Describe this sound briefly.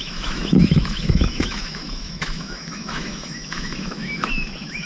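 Rural outdoor ambience: small birds chirping in short repeated calls over a steady high-pitched insect buzz that breaks off now and then.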